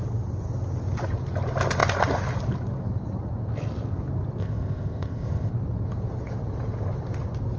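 A cast fishing lure landing in the river with a short splash about one and a half seconds in, over a steady low background and a few faint ticks.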